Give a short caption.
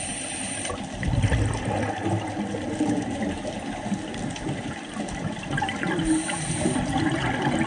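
Scuba regulator breathing underwater.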